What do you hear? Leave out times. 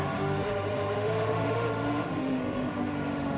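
Dirt super late model race car's V8 engine heard from inside the cockpit. It is driven hard around the oval.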